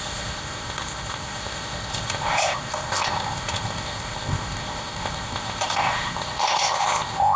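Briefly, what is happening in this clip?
Metal utensils clinking against a stainless steel camp pot and its lid: scattered single clinks.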